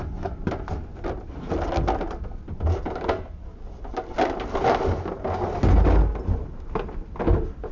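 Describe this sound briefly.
Irregular knocks and clatter of blue plastic water barrels being lifted and handled.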